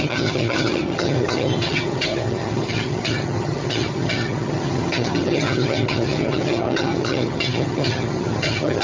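Chowmein noodles sizzling as they are stir-fried in a wok over a gas burner. Metal spatulas scrape and clank against the wok again and again as the noodles are tossed.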